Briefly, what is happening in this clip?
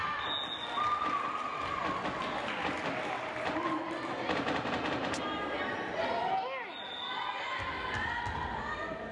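Volleyball match in a gymnasium: the ball being hit and bouncing on the hardwood floor in scattered sharp thuds, over steady chatter from spectators and players.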